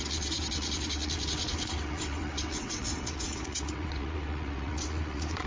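Sandpaper rubbed by hand in quick back-and-forth strokes on a metal part of a disassembled Buck Spitfire folding knife, smoothing off a machining burr. The scratchy strokes thin out and stop about three and a half seconds in, with a light click near then.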